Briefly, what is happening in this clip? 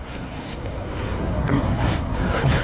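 Tarot cards being handled and a card laid down on a cloth-covered table: a few faint taps and clicks.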